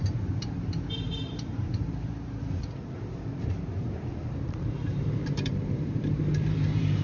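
Steady low drone of a motor vehicle engine running, louder toward the end, with a few short clicks over it.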